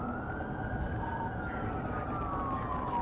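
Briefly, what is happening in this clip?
Police car siren on wail.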